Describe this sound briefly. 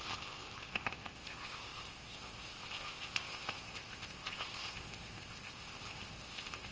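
Water trickling and splashing quietly around a kayak as it is paddled, with a few light sharp knocks here and there.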